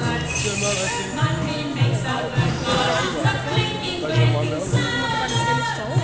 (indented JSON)
{
  "title": "Itsasargi Pasealekua, Donostia, Gipuzkoa, Espagne - JUST MONEY",
  "date": "2022-05-28 14:45:00",
  "description": "the amusement park\nZOOMH6",
  "latitude": "43.32",
  "longitude": "-2.01",
  "altitude": "163",
  "timezone": "Europe/Madrid"
}